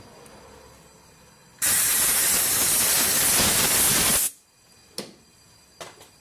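A loud, steady hiss of a pressurised gas jet, starting about one and a half seconds in and lasting nearly three seconds, then a few light clicks of parts being handled.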